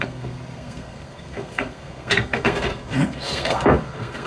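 Clicks and knocks of a metal bracket plate and its wheels being shifted by hand against an aluminium extrusion frame while the bolt holes are lined up. There are a few faint clicks, a cluster of clicks a little past the middle, and one sharp knock near the end.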